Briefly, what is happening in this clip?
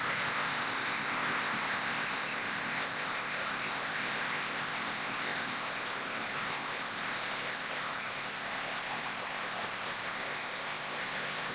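Water of a small rocky stream cascading over boulders: a steady, even rush.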